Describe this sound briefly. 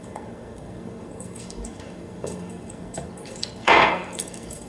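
Kitchenware knocking as a glass measuring cup and spatula are scraped and tapped against a stainless steel stand-mixer bowl, emptying out thick sweetened condensed milk.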